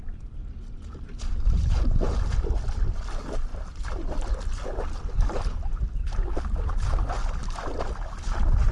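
Water splashing and sloshing in irregular bursts that thicken about a second in, over a steady rumble of wind on the microphone.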